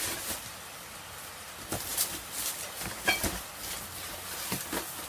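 Cardboard shipping box being handled and pried open by hand: a few scattered knocks, scrapes and a brief squeak of cardboard, loudest a little past the middle, over a steady hiss.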